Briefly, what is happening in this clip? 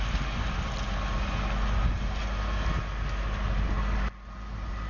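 Case IH tractor's diesel engine running steadily as it pulls a sugar beet harvester, with the harvester's machinery running alongside, a continuous drone with a deep low rumble and a few steady whining tones over it.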